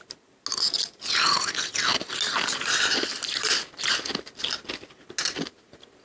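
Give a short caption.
Freezer frost being bitten and chewed.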